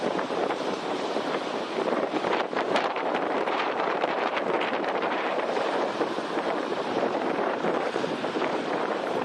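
Steady rushing outdoor noise, with wind on the microphone, a little louder after about half a second in.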